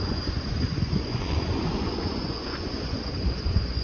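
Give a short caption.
Insects in the trees droning as a steady high-pitched tone, over a low, uneven rumble of wind on the microphone.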